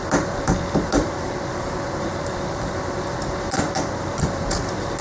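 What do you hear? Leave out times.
Irregular small metallic clicks and ticks of a steel hook pick and tension wrench working the pins inside an Ace A527 padlock's keyway during single pin picking, with no pins setting yet.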